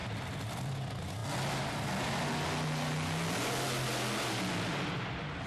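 Monster truck engine revving up and down repeatedly as the truck drives, very loud.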